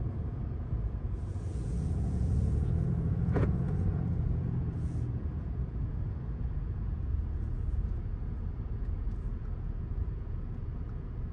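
Engine and road noise inside the cab of a new Ram heavy-duty truck as it drives, a low steady rumble that swells for a few seconds as the truck pulls ahead, with a single sharp click about three seconds in.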